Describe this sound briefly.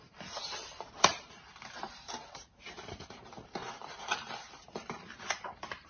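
Pages of a paperback picture book being opened and turned by hand: soft, faint paper rustling and sliding in scattered bursts.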